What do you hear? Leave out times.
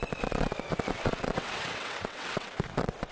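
Fireworks display: a dense run of sharp bangs and crackles from shells and cakes bursting.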